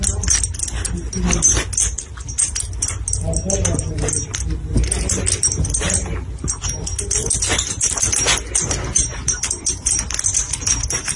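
A dog nosing and tugging a soft blanket: fabric rustling with a steady run of light, crisp clicks and crinkles, busiest about seven to eight seconds in.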